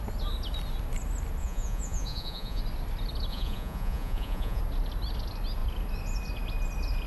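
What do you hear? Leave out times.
Freight train of open box wagons rolling away along the track: a steady low rumble, with birds chirping over it.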